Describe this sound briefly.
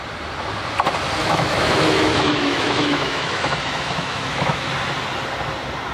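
JR 211 series electric train passing close by.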